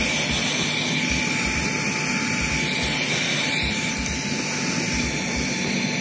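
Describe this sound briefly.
Electric heat gun running: its motor comes on with a short rising whine that settles into one steady tone over a steady rush of hot air. It is warming a PVC hose connector and rubber hose that are too stiff in the cold, so the hose will slide on.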